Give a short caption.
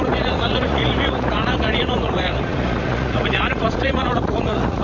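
Steady, loud rumble of wind on the microphone over a running vehicle, with a voice-like warbling that comes and goes throughout.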